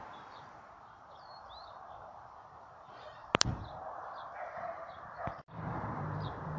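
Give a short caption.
Outdoor ambience: faint bird chirps over a steady background rush.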